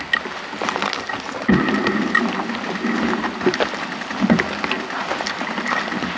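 Bicycle rolling over a mossy forest floor, its frame and camera mount rattling and clicking unevenly, with one loud knock about one and a half seconds in.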